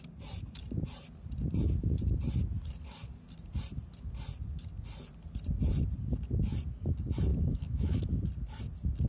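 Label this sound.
chainsaw file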